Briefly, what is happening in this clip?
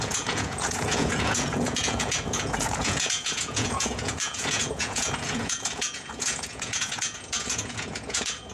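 Metal trace chains of a Clydesdale's cart harness jangling continuously, a dense run of clinks and rattles, as the horse pulls a small cart in shafts; the traces are noisy, knocking against the sides.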